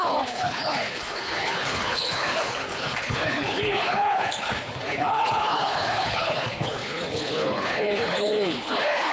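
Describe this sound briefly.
Basketball game sounds in a gym: a basketball bouncing on the hardwood court amid steady crowd chatter from the bleachers, all echoing in the hall.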